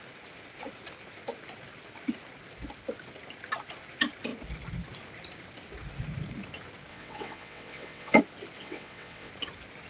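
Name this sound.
rain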